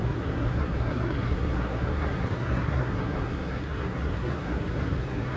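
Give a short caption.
A motor vehicle running: a steady engine hum under constant road and wind noise.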